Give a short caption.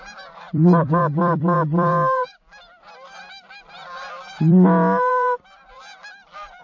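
A flock of Canada geese honking continuously in the air, with loud, close runs of honks from a hand-blown goose call.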